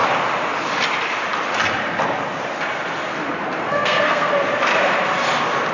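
Ice hockey play echoing in an indoor rink: a string of sharp knocks and clacks from sticks, puck and boards, with skate blades scraping the ice, over spectators' voices.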